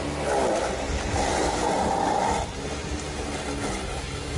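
Homemade RC lawn mower running, its 775 brushed motor spinning 3D-printed cutting blades with a steady hum. A louder, rougher stretch comes from about half a second to two and a half seconds in, then it settles as the mower drives away.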